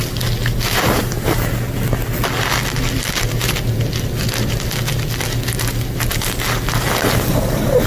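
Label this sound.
fur rustling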